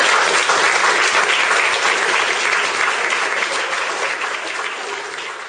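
Audience applauding, a dense patter of many hands clapping that fades away steadily toward the end.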